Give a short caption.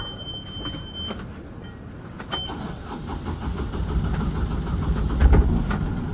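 Sailing yacht's inboard engine running while motoring slowly, under a rumbling, gusty low noise with scattered clicks.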